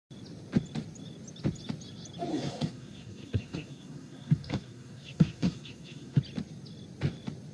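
Outdoor ambience with birds chirping. Under it is a regular heavy thud about once a second, the footfalls of a walking elephant. A louder, rougher noise comes in near the end.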